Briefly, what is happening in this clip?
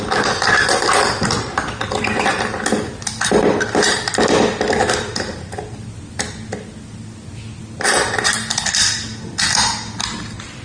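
Master Lock dial combination padlock being picked by hand: rapid clicking and rattling as the dial is spun and the lock is handled, in three runs with short pauses between.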